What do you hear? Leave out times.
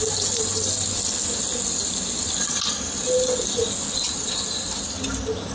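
Dry-fried goat tripe in a metal pan still sizzling faintly while a metal spoon scrapes and clinks against the pan and plate as it is served out, with several sharp clinks.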